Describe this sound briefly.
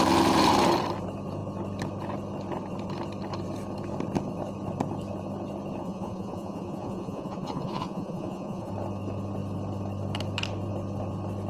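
Sewing machine running steadily as it stitches free-hand embroidery in a hoop.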